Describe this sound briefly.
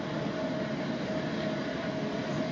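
Class 455 electric multiple unit running at speed, heard from inside the carriage: a steady rumble of wheels on track with a steady tone held at one pitch over it.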